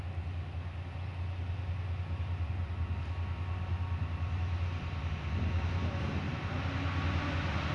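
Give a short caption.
Train approaching and running by.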